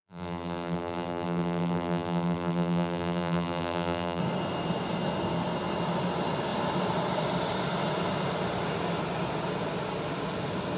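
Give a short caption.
Jet engines of an Air India Airbus A320-family airliner at high thrust on its takeoff roll: loud, steady engine noise with a high whine.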